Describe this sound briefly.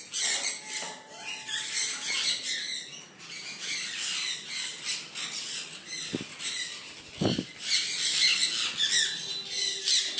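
A flock of sun conures calling together: many overlapping shrill squawks and chatter that come in waves, with short lulls now and then.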